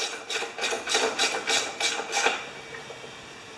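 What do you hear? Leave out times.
Ratchet wrench clicking as it runs a spark plug into a lawn mower engine: a few short runs of clicks with pauses.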